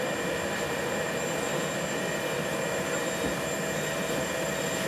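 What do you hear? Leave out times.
Steady drone of an aircraft running, heard inside its passenger cabin, with a thin high whine over it.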